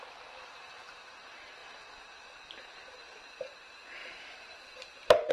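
Canned pineapple pieces and juice pouring from a tin into a pot of vegetables, faint soft wet sounds. Near the end a quick, even run of sharp knocks begins, about five a second.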